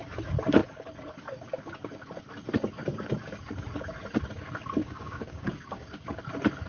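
A pointed wooden digging stick driven repeatedly into dry earth to dig a hole, making irregular crunches and scrapes of soil. A few sharper strikes stand out, the loudest about a second in.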